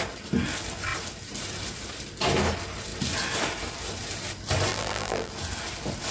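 Fresh cabbage kimchi being tossed by hand in a stainless steel bowl: soft, wet rustling and squelching from the plastic-gloved hands and seasoned leaves, with a couple of louder handfuls about two and four and a half seconds in.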